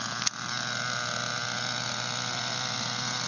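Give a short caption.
Radio-controlled model helicopter running steadily on the ground, its motor and spinning rotor making an even drone with a constant pitch.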